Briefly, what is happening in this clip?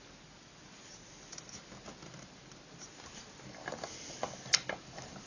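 Light clicks, taps and faint rubbing as hands loosen a small clamp and slide wooden wedge blocks.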